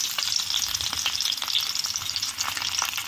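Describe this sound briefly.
Small sardines coated in a chilli, turmeric and cornflour masala shallow-frying in oil on a tawa, sizzling steadily with dense fine crackling.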